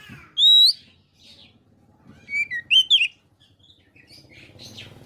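Oriental magpie-robin singing: loud, clear whistled phrases that glide up and down, one about half a second in and a quick run of notes from about two and a half to three seconds, with softer chirps between.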